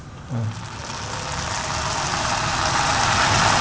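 Diced carrots and moong dal in an open pressure cooker sizzling on a gas burner, a hiss that grows steadily louder as the remaining water cooks off.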